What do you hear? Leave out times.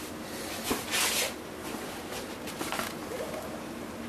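Handling noises from a small steel gear being worked off the hobbing arbor of a lathe and picked up: a few light clicks and a short rustling scrape.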